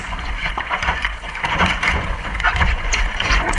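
Wind buffeting a boat-mounted action camera, with water rushing along the hull of a small sailing skiff under way. It grows louder near the end as the boat heels over.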